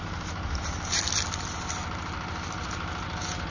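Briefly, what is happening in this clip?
A steady low engine rumble, like a motor idling, with a few short rustles and clicks over it.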